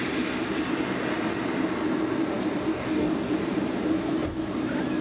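Engines of a twin-engine jet airliner taxiing, a steady roar with a constant low hum.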